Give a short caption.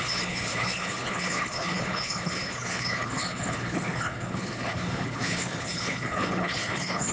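Diesel engine of a Sumitomo SH210 hydraulic excavator running steadily at work, a constant low hum.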